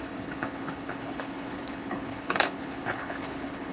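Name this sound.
plastic bowl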